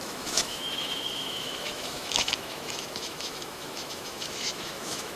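Steady background hiss with scattered light clicks and taps, and a steady high tone lasting about a second, beginning about half a second in.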